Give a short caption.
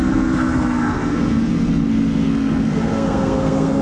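Triumph Daytona 675R's inline three-cylinder engine heard from on board at race pace, its pitch climbing as it accelerates and falling back as it slows for corners, several times over, above a steady rush of wind noise.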